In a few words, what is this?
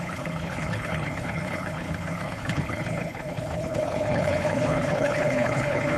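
outboard motor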